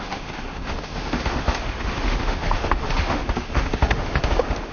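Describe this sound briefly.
A mountain bike riding fast down a rough trail. The tyres roll and crunch over dirt, rocks and wooden boards, and the bike clatters and rattles steadily over the bumps.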